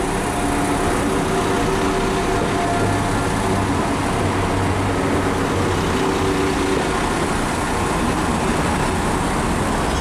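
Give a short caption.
Class 172 Turbostar diesel multiple unit arriving and drawing into the platform.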